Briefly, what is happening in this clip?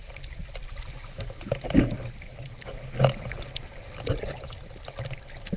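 Underwater sound picked up by a submerged camera: a steady low, muffled rumble of moving water with scattered clicks and knocks and a few gurgles.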